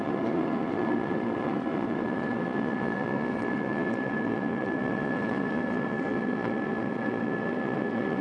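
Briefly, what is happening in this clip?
Airbus A320 jet engines heard from inside the cabin over the wing during the climb after takeoff: a steady drone with several held whining tones.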